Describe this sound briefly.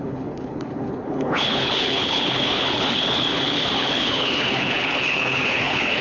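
Power forging hammer working a red-hot billet: a dense, irregular run of clacks and knocks over a steady machine rumble.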